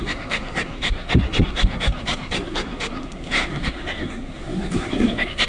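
Three-month-old Labrador puppy panting quickly with its mouth open, short breaths several a second. A few low thumps about a second in, the first of them the loudest sound.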